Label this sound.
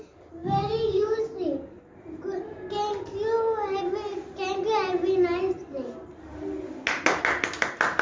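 clapping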